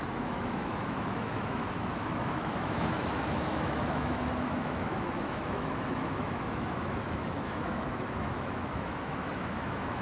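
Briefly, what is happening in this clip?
City street traffic: cars running past in a steady wash of engine and tyre noise.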